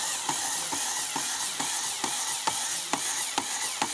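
Small Lego electric motor driving a homemade hydraulic pump in a water reservoir, running steadily with a sharp click a little over twice a second.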